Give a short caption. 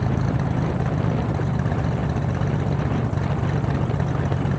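Cessna 205's six-cylinder Continental IO-470 engine and propeller running at taxi power.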